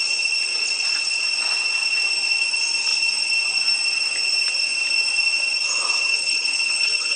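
Insects calling in one steady, unbroken high-pitched drone, with faint small sounds now and then over it.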